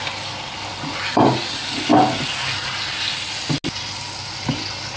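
Raw chicken pieces sizzling in hot oil and spice masala in a pan, stirred with a wooden spoon, with two brief louder strokes about a second and a half and two seconds in.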